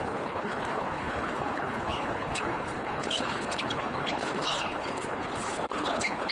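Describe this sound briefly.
Tennis balls being struck by rackets and bouncing on a hard court.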